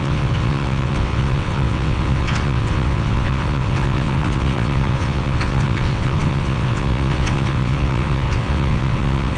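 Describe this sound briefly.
Heavy rain falling steadily over a low rumble, with scattered sharp drips ticking close by.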